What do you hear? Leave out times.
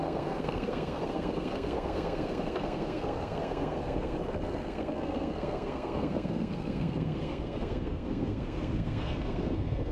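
Studded bicycle tyres rolling over lake ice, a steady rolling noise with no breaks.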